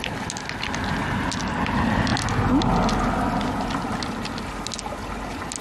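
Pearls clicking against one another and against the mussel shell as they are picked out and added to a handful, with sharp, irregular clicks throughout. A low rushing noise swells and fades in the background around the middle.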